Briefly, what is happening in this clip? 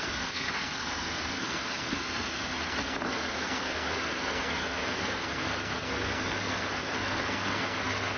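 Steady loud hiss of potato cubes frying in oil in a large wok, with a low steady hum underneath.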